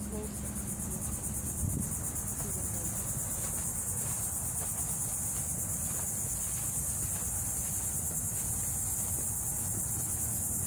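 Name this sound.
insects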